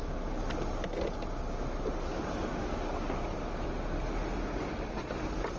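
Daewoo Musso four-by-four running, a steady engine and road rumble with no clear change in pitch.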